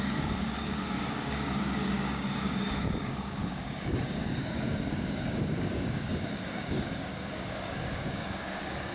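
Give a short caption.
Large six-rotor agricultural spray drone with 75 cm propellers hovering, its rotors making a loud, steady buzzing drone. The pitch of the rotor tones shifts a couple of times as the motors adjust.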